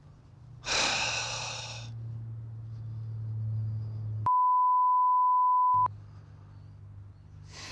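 A man's heavy sigh about half a second in and another near the end, in exasperation at a carp that has just come off the hook. Halfway through, a steady censor beep about a second and a half long blots out a swear word.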